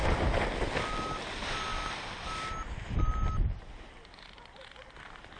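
A paragliding variometer beeps four times at one steady pitch, evenly spaced, over wind rushing on the microphone. The wind noise dies away as the glider comes down to land.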